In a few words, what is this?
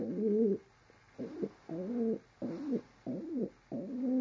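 pigeon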